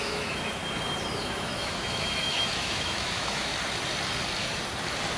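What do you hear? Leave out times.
Steady outdoor background noise.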